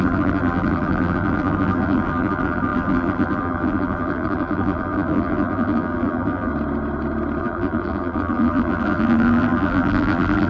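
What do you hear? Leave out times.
Motorcycle engine running while riding, picked up by a handlebar-mounted camera.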